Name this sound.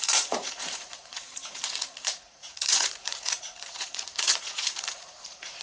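plastic bag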